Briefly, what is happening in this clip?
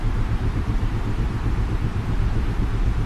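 Steady white noise for sleep, heaviest in the low end, with isochronic tones: a low tone pulsing on and off rapidly and evenly beneath the rushing noise.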